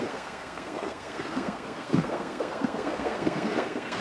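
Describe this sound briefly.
Sea waves washing in.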